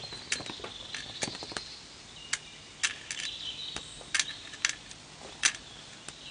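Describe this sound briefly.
Footsteps of booted soldiers walking on stone paving.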